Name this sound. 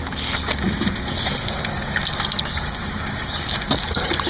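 water stirring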